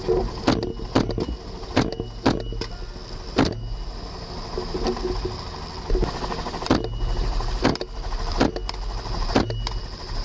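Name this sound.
helicopter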